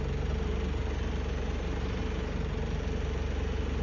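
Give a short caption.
A four-wheel-drive vehicle's engine idling steadily, a constant low rumble with a steady hum over it.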